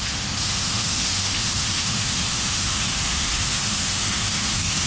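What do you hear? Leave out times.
Heavy rain falling steadily, an even dense hiss.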